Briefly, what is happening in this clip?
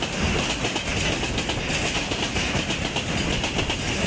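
Freight train wagons (tank cars, gondolas and hopper cars) rolling past close by: a steady rumble with wheels clattering over the rail joints.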